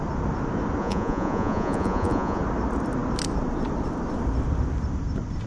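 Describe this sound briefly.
Spinning reel being cranked, its gears whirring steadily with a few light clicks.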